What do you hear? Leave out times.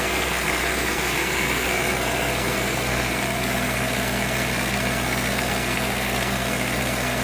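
Newly reconditioned Isuzu diesel engine of a generator set running steadily just after starting.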